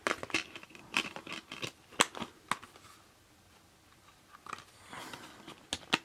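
Clicks and rattles of a clear plastic Blu-ray case being handled, with the disc taken off and pressed back onto its centre hub. Sharp clicks come in two bursts with a quieter pause between them.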